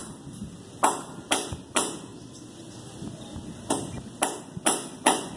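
A series of about eight sharp knocks, four in quick succession, then a pause, then four more about half a second apart, over a low rumbling background.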